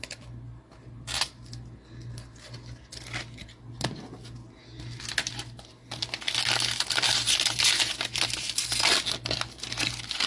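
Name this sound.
card pack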